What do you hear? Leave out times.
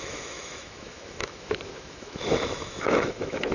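Knocks and handling clicks.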